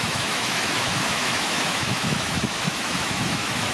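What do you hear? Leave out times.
Waterfall rushing steadily, an even, unbroken noise of falling water.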